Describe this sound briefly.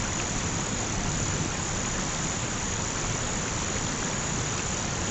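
Steady high-pitched insect chirring over an even background hiss.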